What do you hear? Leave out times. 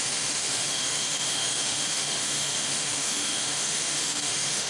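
Corded electric hair clippers running with a steady buzz as they cut short hair close to the scalp.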